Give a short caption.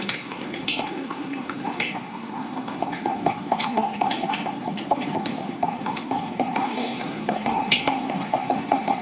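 Sunflower oil pouring from a plastic bottle into a steel kadai in a steady stream, with a quick repeating gurgle and a few light clicks.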